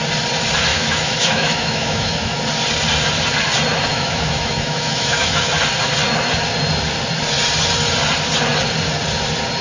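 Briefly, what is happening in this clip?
Steady whine of a carpet-cleaning extraction machine running.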